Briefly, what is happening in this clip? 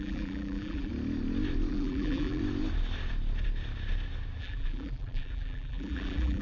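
Yamaha Raptor 250 quad's single-cylinder four-stroke engine being ridden hard over a motocross track, under a steady low rumble.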